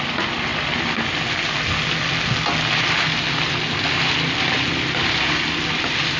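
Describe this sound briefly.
Meat and green beans sizzling in a hot metal wok as they are stir-fried with a wooden spatula. The steady sizzle is broken by a few sharp knocks of the spatula against the wok.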